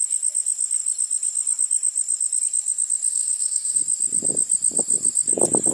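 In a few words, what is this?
insect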